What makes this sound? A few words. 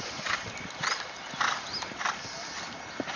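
horse hooves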